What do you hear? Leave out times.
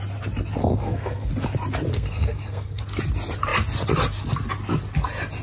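A St Bernard and a chow chow wrestling: dogs panting and scuffling, with irregular short sharp noises from the tussle.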